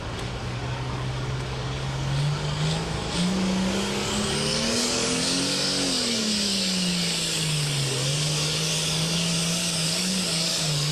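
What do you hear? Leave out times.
Turbocharged International diesel pulling tractor under full load, dragging a weight-transfer sled.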